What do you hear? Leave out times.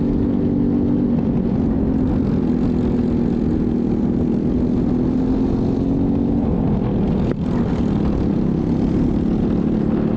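Go-kart engine heard on board at racing speed, its pitch rising and falling over and over as the throttle is opened and closed.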